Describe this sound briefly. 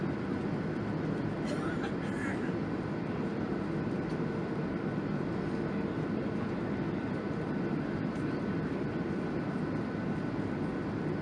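Steady cabin noise of a Boeing 737-900ER in flight: the CFM56-7B turbofans and the airflow over the fuselage make an even, unchanging drone.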